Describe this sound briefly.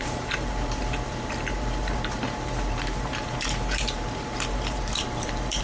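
A person chewing mouthfuls of chop steak close to the microphone: soft scattered mouth clicks and smacks.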